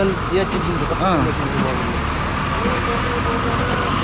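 Roadside street noise: a steady hum of vehicle engines and traffic, with a few scattered voices, the clearest near the start and about a second in.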